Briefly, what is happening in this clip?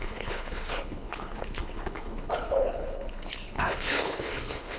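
Close-miked chewing and wet mouth sounds of a person eating chili-coated meat: many short smacks and sticky clicks.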